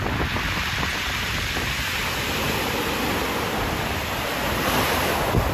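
Small sea waves washing up and drawing back over a pebble beach, a steady hiss of surf, with wind buffeting the microphone, stronger near the end.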